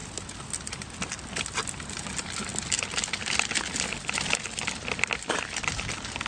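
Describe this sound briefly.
Pet stroller wheels rattling and clicking as the stroller is pushed over paving slabs and gravel, a steady run of small knocks.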